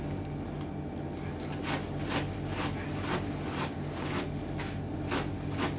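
A run of sharp clicks, roughly two a second, in the second half, over a steady, regularly pulsing low electrical hum.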